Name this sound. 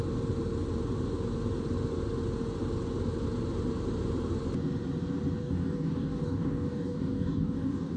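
helicopter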